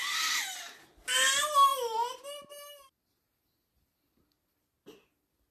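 A baby crying: two wails, a short one and then a longer one with a wavering pitch that stops about two and a half seconds in.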